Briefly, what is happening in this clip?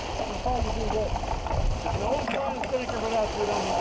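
Water rushing and splashing along the hull of a sailboat moving under sail, a steady wash without a beat.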